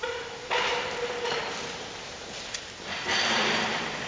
The performance, that involves the audience, were attended by 72 people. You hear parts of them shouting and humming.
Sofia, Bulgaria, 4 April 2011, 20:44